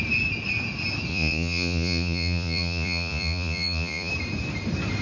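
Freight cars of a Union Pacific manifest train rolling past close by: a loud rumble of steel wheels on the rail with a steady, slightly wavering high-pitched wheel squeal over it.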